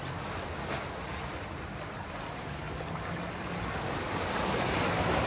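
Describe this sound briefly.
Vehicles driving through knee-deep floodwater: a steady wash of water pushed aside by tyres, with engines running underneath.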